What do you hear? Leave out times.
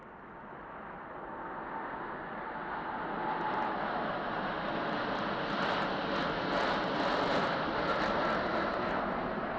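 Airbus A330 jet engines at take-off power as the airliner accelerates past and lifts off.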